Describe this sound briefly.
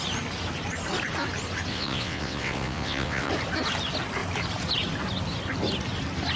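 Ducks quacking repeatedly in short calls.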